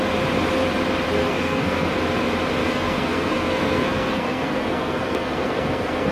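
Boat engine running steadily: a constant low hum with a steady rushing noise over it, starting abruptly just after the start.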